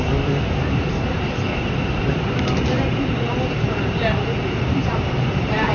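Airliner cabin noise while taxiing after landing: a steady low rumble of the engines and airframe.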